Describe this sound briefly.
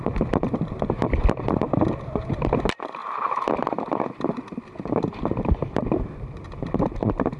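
Mountain bike clattering down a rough dirt trail, heard from an action camera mounted on the rider.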